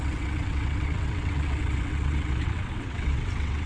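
Heavy vehicle's diesel engine idling steadily, with a low, even sound.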